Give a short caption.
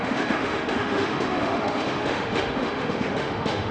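Basketball game in a gymnasium, echoing.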